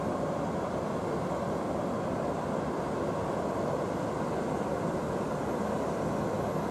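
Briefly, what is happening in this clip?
Twin piston-engine propeller plane on its take-off run at full power.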